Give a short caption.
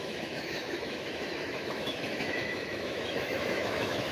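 Freight cars of a CSX mixed freight train rolling past close by: a steady wheel-on-rail rumble with clickety-clack over the rail joints and intermittent high wheel squeals.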